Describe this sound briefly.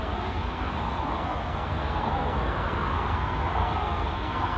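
Diesel-electric locomotive 4501, an Alco, hauling the train toward the listener. Its engine gives a steady low rumble that grows slowly louder as it approaches.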